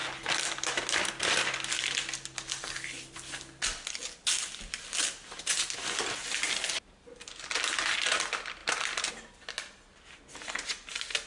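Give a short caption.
Crinkly material being handled and crumpled.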